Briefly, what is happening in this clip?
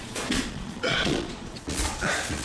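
Irregular knocks and thumps of a person crawling on a hardwood floor, hands and knees landing and toilet paper rolls bumping along the boards.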